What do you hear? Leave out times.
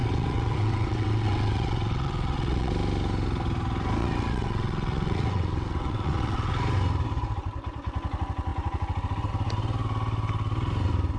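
Royal Enfield Himalayan's single-cylinder engine running as the bike is ridden slowly over a rough hillside trail, with the engine note easing off briefly now and then.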